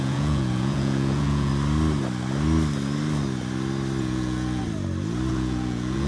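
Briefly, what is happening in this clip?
Can-Am Maverick side-by-side (UTV) engine revving up and down over and over as it crawls over rocks, growing fainter as the machine drives away up the trail.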